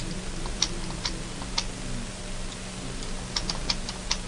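Sharp clicks of a computer mouse and keyboard while modelling software is worked: a few single clicks spaced out, then a quick cluster of several near the end, over a steady low electrical hum.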